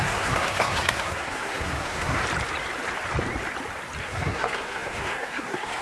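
Small choppy waves lapping and splashing, with gusty wind buffeting the microphone.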